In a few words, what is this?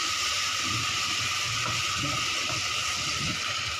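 frying food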